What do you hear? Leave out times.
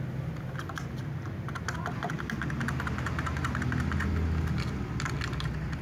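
Steady low rumble of distant traffic, with scattered bursts of small clicks and taps as cats eat out of a thin plastic container.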